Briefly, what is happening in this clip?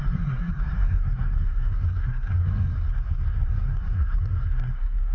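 Ikarus C42's 100 hp Rotax 912 ULS four-cylinder engine and propeller running steadily.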